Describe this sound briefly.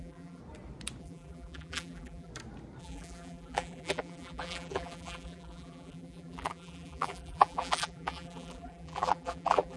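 Paper being handled and cut with scissors: irregular sharp snips and crinkling of a stiff painted sheet over a steady low hum.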